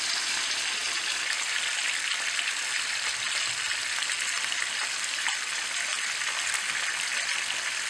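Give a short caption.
Whole koi fish sizzling steadily as they shallow-fry in mustard oil in a pan. A wooden spatula now and then moves and turns the fish.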